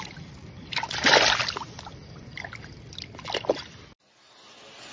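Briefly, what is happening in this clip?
Splashing and sloshing of muddy shallow water as a hand grabs an eel out of a hole, in several splashes.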